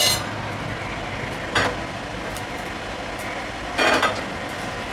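Sesame oil heating in a stainless steel saucepan on a gas burner: a low steady hiss with sharp crackles about a quarter second in, near two seconds, and a short cluster about four seconds in, as the oil comes up to heat.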